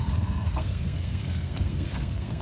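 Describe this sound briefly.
Steady outdoor background noise: a low rumble with a faint hiss, scattered faint ticks and a few brief faint chirps.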